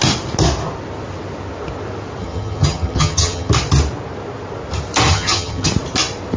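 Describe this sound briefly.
A pet crow stepping about in a plastic basin of shallow water and dipping its bill.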